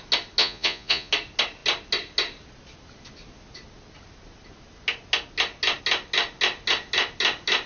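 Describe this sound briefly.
Hand hammer striking a side set held on the forged bear's head on the anvil.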